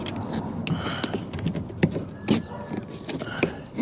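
Thin waterproof door membrane crackling and crinkling as it is peeled away from its sticky mastic, with irregular sharp clicks and taps from the plastic trim tool working at it.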